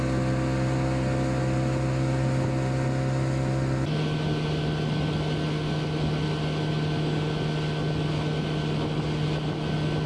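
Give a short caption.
Outboard motor driving a small aluminium boat at speed, running steadily, with wind on the microphone and water rushing past the hull.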